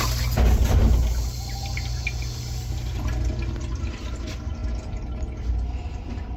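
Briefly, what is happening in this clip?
Toilet with an Instanto flushometer valve flushing.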